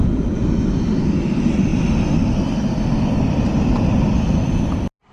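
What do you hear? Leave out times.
Wind buffeting the microphone.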